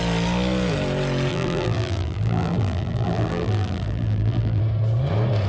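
Off-road competition truck's engine revving hard: held high for about two seconds, then dropping and blipped up and down several times.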